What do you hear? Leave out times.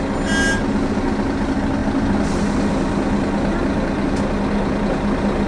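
Mercedes-Benz Citaro Facelift city bus engine idling steadily while stationary.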